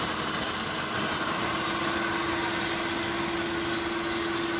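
Hyd-Mech Model 23A horizontal bandsaw standing powered up and running idle, giving a steady machine hum. A constant tone grows clearer about halfway through as the overall level eases slightly.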